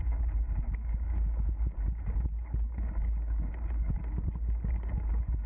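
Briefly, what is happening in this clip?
Mountain bike riding over a bumpy, wet grass-and-dirt trail, heard as a loud, constant low rumble of wind buffeting and jolting on the ride-along camera's microphone.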